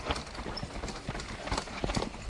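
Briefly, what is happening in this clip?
Mountain bike descending a rough downhill trail, heard from a GoPro on the rider: tyres crunching over gravel and rock, with rapid irregular rattling and knocking from the bike and a low wind rumble on the microphone.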